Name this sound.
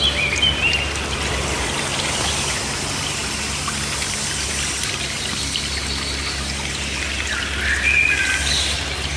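bird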